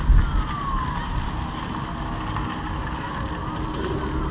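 Wind buffeting the camera microphone, a steady low rumble with a brief jolt just after the start. A faint distant call falls in pitch during the first second.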